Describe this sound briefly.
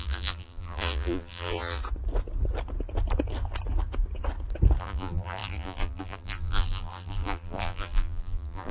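Close-miked eating: crunchy bites and chewing of a burger topped with fries and mayonnaise, with many sharp mouth clicks. A steady low hum runs underneath.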